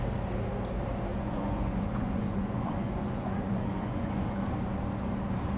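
A steady low droning hum with an unchanging pitch.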